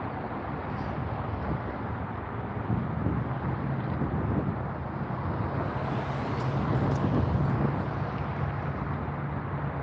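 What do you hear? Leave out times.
Road traffic: cars and SUVs driving past and turning onto a freeway on-ramp, a steady wash of tyre and engine noise.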